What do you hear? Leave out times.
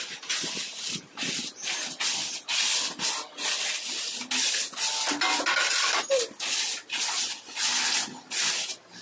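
Trowel and straightedge scraping over a wet sand-and-cement floor screed.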